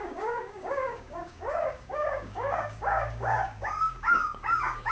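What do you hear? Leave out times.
Several young puppies yipping and whimpering in a rapid stream of short, high calls.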